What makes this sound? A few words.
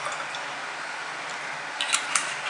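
clicks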